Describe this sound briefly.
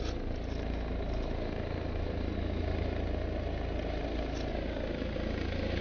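Steady low rumble of road traffic and engines, with a helicopter coming in to land overhead.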